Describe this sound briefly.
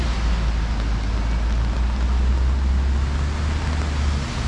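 Rainy city street: a steady hiss of rain and tyres on wet pavement over a heavy low rumble, swelling louder a few times as vehicles pass.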